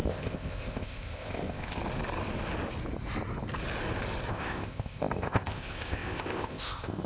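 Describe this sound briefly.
A mountain bike at speed on a dirt downhill trail, with wind rushing over the microphone and the tyres and frame rattling.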